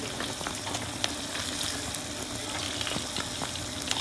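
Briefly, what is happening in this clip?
Karaage chicken deep-frying in oil in a small mess tin: a steady, quiet sizzle with scattered sharp pops of spitting oil.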